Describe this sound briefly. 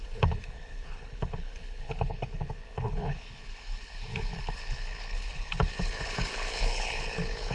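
A tree climber's rope, hardware and movement against the branches: irregular knocks and clicks over a steady low rumble.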